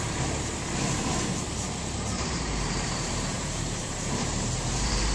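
Dump truck engine running steadily as the truck drives off across grass, apparently towing an aluminium boat.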